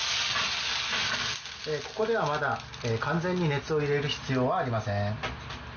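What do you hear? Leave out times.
Food sizzling in hot oil in a frying pan, first seared chicken breast pieces and later sliced onions, with light clicks of a utensil against the pan.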